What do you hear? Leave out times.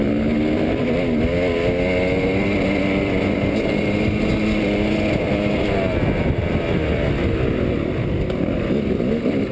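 Yamaha dirt bike engine running under the rider, its pitch rising and falling over and over as the throttle is opened and closed on rough, rocky ground.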